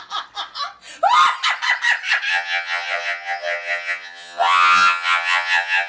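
A woman laughing hard in rapid ha-ha pulses, breaking into a high shriek of laughter about a second in and again near the end.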